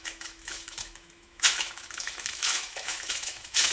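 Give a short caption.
The plastic cello wrapper of a Panini Prizm basketball card pack crinkles and tears as hands open it, in repeated short bursts.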